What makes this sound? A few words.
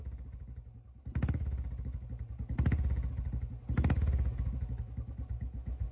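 motorcycle engine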